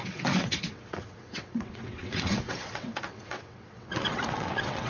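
A sudden loud knock about half a second in, then a scattering of light clicks and knocks; about four seconds in, a steady even noise takes over.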